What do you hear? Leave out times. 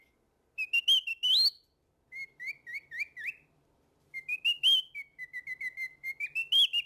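Male cockatiel singing.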